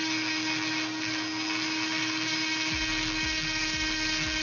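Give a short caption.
Dremel rotary tool with a carbide burr grinding the aluminium combustion chamber of a GY6 scooter cylinder head, smoothing away its sharp edges.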